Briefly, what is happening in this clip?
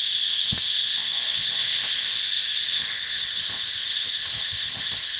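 Steady high-pitched insect chorus buzzing without a break, its pitch mix shifting slightly a few times. Faint scattered clicks and rustles sit underneath.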